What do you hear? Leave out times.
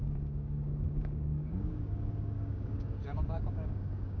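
Inside the cabin of an Opel Kadett C 1204, its four-cylinder engine is heard under way.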